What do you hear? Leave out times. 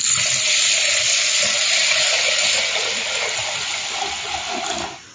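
Water poured in a stream into a stainless steel pot of urad dal, rinsing the lentils.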